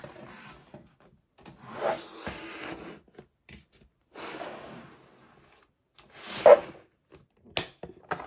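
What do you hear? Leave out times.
Plastic toy being taken out of its cardboard and plastic packaging: scraping, rustling and a run of sharp clicks and knocks.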